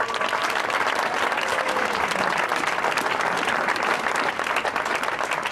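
Crowd applauding. The ring of a single stroke on a hanging bronze bell fades out under the clapping over the first two seconds.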